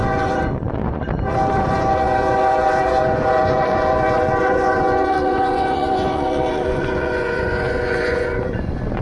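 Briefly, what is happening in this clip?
Norfolk Southern freight locomotive's air horn sounding a chord of several notes.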